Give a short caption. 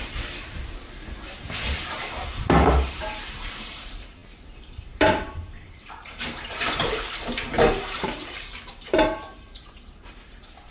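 Scattered sharp knocks and clicks over a faint steady hiss.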